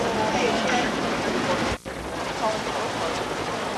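Indistinct voices over a steady wash of street noise, rough and noisy like an old recording. There is a brief sharp gap about halfway through, where the sound cuts.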